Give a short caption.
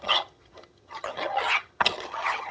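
A metal spoon stirring and scraping thick spice paste around a plastic bowl.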